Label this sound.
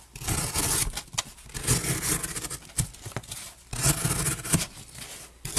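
knife cutting cardboard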